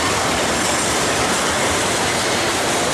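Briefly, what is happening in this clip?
Double-stack container cars of a BNSF freight train rolling past at close range, with a steady clatter of steel wheels on the rails.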